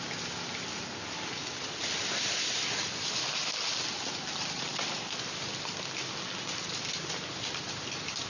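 Outdoor ambience: a steady low hum under a soft hiss, with a rushing swell of noise about one and a half to three and a half seconds in and a few small sharp clicks or snaps just after.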